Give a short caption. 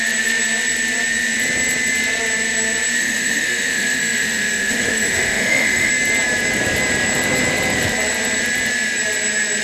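Walkera MX400 quadcopter's electric motors and propellers whining steadily as heard from its onboard camera, the pitch wavering slightly as the drone flies.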